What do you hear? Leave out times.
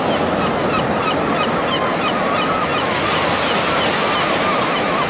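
Steady wash of water and wind.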